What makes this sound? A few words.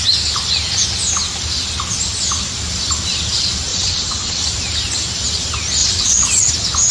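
songbirds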